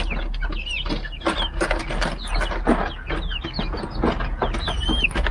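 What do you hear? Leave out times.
Young Rhode Island Red chickens pecking at a plastic bottle feeder and the dirt, a dense run of quick taps and clicks, with soft cheeping calls mixed in.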